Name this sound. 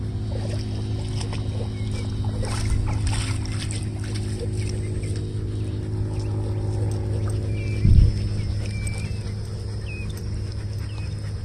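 dog splashing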